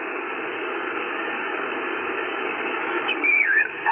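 Band noise hissing from an Icom IC-7300 HF transceiver's speaker in upper sideband on 20 meters. About three seconds in, the tuning knob is turned and a sideband signal sweeps through the passband as warbling whistles that fall in pitch.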